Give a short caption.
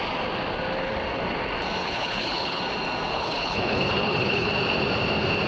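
Jet noise from F-22 Raptor fighters' Pratt & Whitney F119 turbofan engines.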